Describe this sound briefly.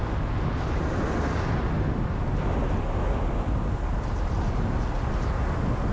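Wind buffeting the microphone and road noise from a car driving along at speed: a steady low rumble with a hiss over it.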